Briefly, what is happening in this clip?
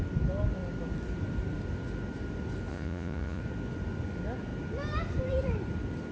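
Blower fans of inflated lawn inflatables running steadily, with a thin steady whine over a low rumble.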